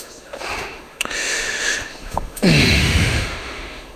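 A person's breathing: a hissy inhale about a second in, then a loud voiced exhale, like a sigh or grunt, a little past halfway, its pitch falling. A few small clicks of wire being handled come near the start.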